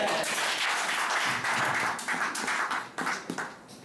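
A small congregation applauding, a dense patter of hand claps that starts at once and thins out about three and a half seconds in.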